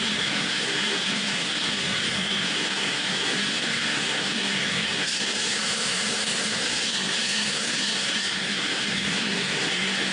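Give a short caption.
Belt grinder running steadily.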